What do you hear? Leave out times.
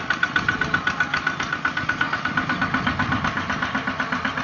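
Single-cylinder diesel engine of a Kubota two-wheel walking tractor running under load while pulling a trailer.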